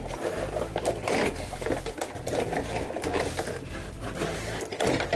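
Plastic toy playset being worked out of its cardboard box: scraping, rustling and rattling of plastic against cardboard, with a sharp knock about one and a half seconds in and another near the end.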